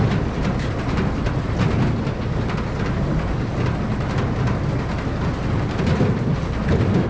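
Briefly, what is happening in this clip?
Farm machinery running: a steady, dense rattling clatter over a low rumble.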